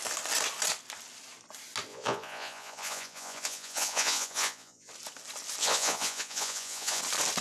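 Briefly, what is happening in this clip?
Yellow padded bubble mailer being cut and torn open by hand, its paper and bubble-wrap lining crinkling and crackling, with bubble-wrapped packets rustling inside.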